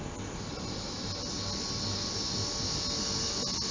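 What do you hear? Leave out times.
Ultrasonic tank driving the water.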